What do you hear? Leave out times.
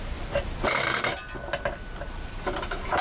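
Metal parts of a Scheppach DP40 bench drill press clinking and knocking as they are handled and fitted together.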